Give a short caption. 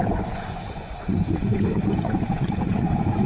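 A scuba diver breathing through a regulator underwater.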